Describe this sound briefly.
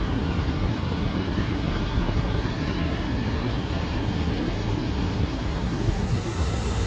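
Waterfall rushing: a steady wash of falling water.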